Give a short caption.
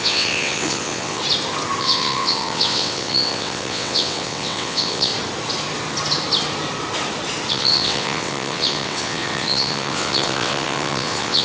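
Steady background ambience: a low hiss with many short, high chirps scattered throughout, and a thin, steady high-pitched whine.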